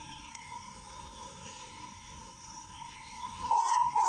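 Baby long-tailed macaque crying: two short, loud, high-pitched cries close together near the end, the distressed calls of a sad infant monkey.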